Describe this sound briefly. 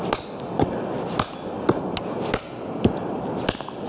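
Small hatchet chopping through a birch branch.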